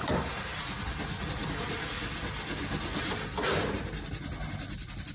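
Wax crayon scribbling back and forth on paper: a faint, steady scratchy rubbing, with a small tap just after the start.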